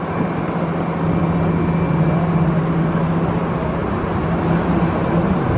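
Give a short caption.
Road vehicle engine humming steadily at a low, even pitch over general traffic noise.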